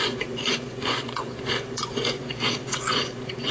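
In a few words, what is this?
potato crisps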